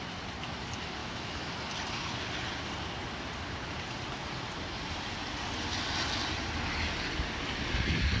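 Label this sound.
wind and rain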